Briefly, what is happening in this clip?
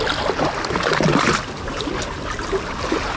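Sea water washing and wind buffeting the microphone at a jetty, a steady rushing noise with several short louder swishes or splashes scattered through it.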